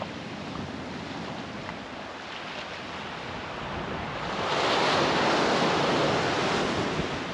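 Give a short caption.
Small waves breaking and washing up a sandy beach.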